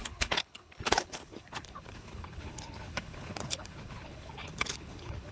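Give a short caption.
Scattered metallic clinks and taps of a steel tool against the Lambretta engine's crankcase and bearing housing as it is dismantled.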